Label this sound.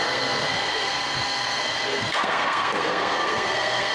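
cricket bat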